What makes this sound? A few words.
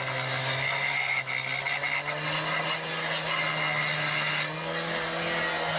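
engine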